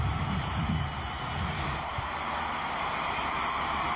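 Football stadium crowd roaring steadily, growing a little louder about a second in as an attack bears down on goal.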